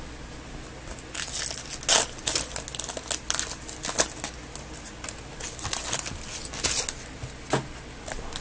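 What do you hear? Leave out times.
Clear plastic trading-card pack wrappers crinkling and tearing as packs are opened by hand, in six or so short bouts with quieter stretches of card handling between them.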